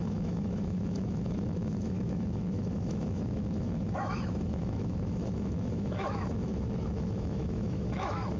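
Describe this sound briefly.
Cabin noise of an Airbus A320 taxiing: a steady low rumble and hum from the engines at idle and the aircraft rolling along the taxiway.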